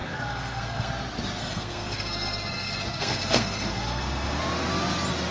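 XCMG LW300KN wheel loader's diesel engine running as the machine drives with an empty bucket, engine pitch rising and falling. A rapidly pulsing high beep sounds for about two seconds midway, and a single sharp knock comes about three seconds in.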